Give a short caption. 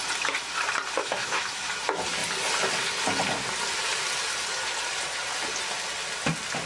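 Chopped onions sizzling steadily in hot oil in a pan, stirred with a wooden spoon that scrapes and clicks against the pan now and then.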